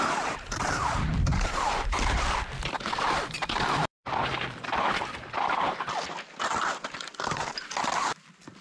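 Ski-touring skis sliding and crunching over crusty spring snow, a rhythmic swish with each stride, about one every half second. A brief silent gap near the middle.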